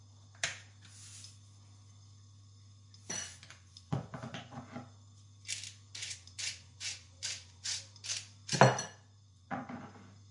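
A hand pepper mill being twisted to season the beaten eggs: a run of dry crunching clicks, about three a second for some three seconds, ending in a louder knock, after a few scattered knocks earlier on, over a steady low hum.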